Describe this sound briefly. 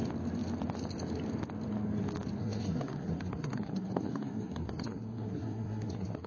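Car in motion.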